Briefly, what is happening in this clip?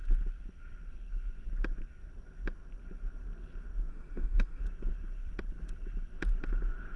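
Mountain bike riding fast down dirt singletrack, with wind buffeting the microphone and frequent clicks and rattles from the bike over the bumps.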